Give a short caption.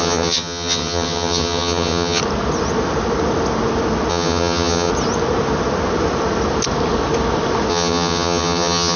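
Bees buzzing around cut brood comb, a steady hum.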